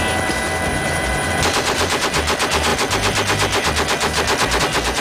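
Helicopter engine and rotor hum inside the open cabin. About one and a half seconds in, a door-mounted machine gun opens fire in one long continuous burst of about ten shots a second.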